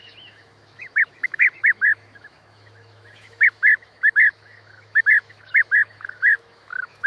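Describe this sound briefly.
European bee-eaters calling.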